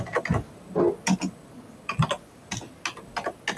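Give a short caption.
Typing on a computer keyboard.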